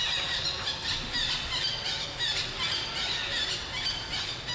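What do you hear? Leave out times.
Many short, high-pitched animal chirps and squeaks overlapping.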